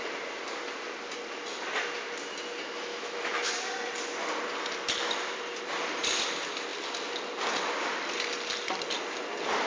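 Production-line noise in a solar water heater factory: a steady mechanical din with a faint constant hum, broken by irregular knocks and clanks about every second or so, as a heater tank rides along a roller conveyor.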